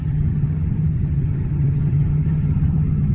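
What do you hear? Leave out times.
Nova Bus city bus's engine and drivetrain heard from inside the passenger cabin.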